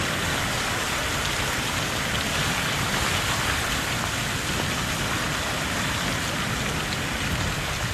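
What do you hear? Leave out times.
Water rushing steadily through an open dam spillway gate and churning into white-water rapids below.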